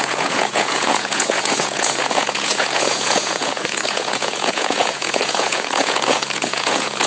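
A horse walking along a dirt trail, heard from the saddle: soft, irregular crunching and rustling of hoof steps and movement.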